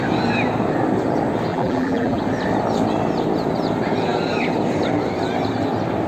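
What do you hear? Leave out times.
A helicopter flying low overhead.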